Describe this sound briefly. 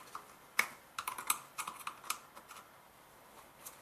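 Irregular small plastic clicks and rattles from an electrical connector clip and the plastic air box being worked by hand, the clip stuck and not releasing easily.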